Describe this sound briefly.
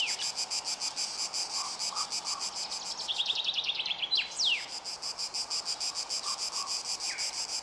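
Steady chorus of chirping insects, a fast-pulsing high trill, with scattered short bird chirps.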